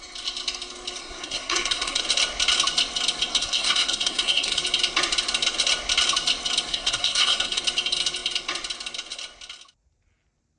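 Hisense dishwasher running with a fast clicking, grinding rattle and a heavier knock about every three and a half seconds, cutting off suddenly near the end. The noise is most likely a piece of debris trapped inside the filter basket.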